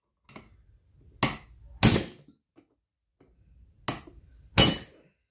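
A hammer strikes a soft metal rod used as a punch against a chainsaw's clutch, four sharp metallic blows with a short ring. They come in two pairs, each a lighter tap followed by a harder hit. The impacts are meant to shock the threaded clutch loose, and after repeated blows it breaks free.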